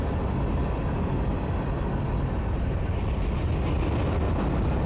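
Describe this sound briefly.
Freight train's diesel locomotive horn sounds two long blasts as it approaches.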